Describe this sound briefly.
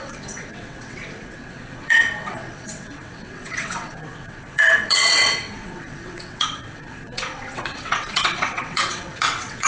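Kitchen utensils and dishes knocking and clinking.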